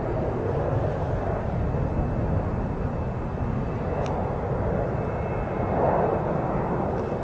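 Distant jet rumble of a B-1B Lancer's four General Electric F101 afterburning turbofans as the bomber flies across at a distance, a steady low rumble that swells slightly about five and a half seconds in.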